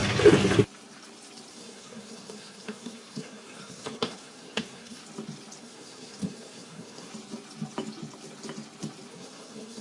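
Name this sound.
mortar and pestle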